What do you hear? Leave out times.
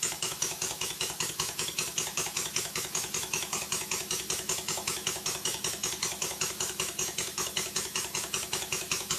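Stuart Sirius model steam engine running steadily with its crankcase base off.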